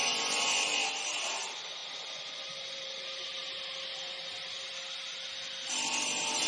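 Circular saw blade on an AKM2060D CNC router cutting a wooden board, a loud rasping whine. About one and a half seconds in it drops to a quieter steady hum, and the loud cutting sound comes back about five and a half seconds in.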